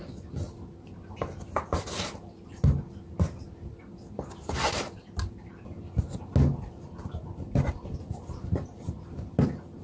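Hands dividing and shaping bread dough on a stone countertop: soft knocks as dough pieces are set down and pressed, with brushing and scraping between. The loudest knocks come about 2.5 and 6.2 seconds in.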